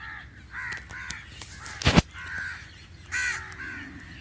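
Birds calling outdoors in a string of short, repeated calls, with a single sharp knock about two seconds in.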